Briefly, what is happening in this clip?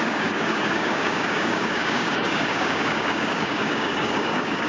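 R160 subway train pulling into the station and braking to a stop, a loud continuous rumble of wheels on rail.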